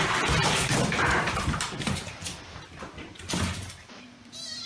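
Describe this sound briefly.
Water splashing and scrabbling as a cat flounders in a half-filled bathtub and climbs out.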